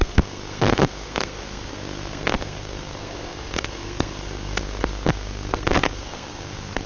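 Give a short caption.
Static on the audio channel of an analog 5.8 GHz FPV video link.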